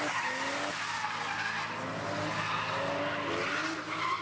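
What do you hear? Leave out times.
A drift car sliding sideways, its engine revving up and dropping back again and again while its tyres squeal.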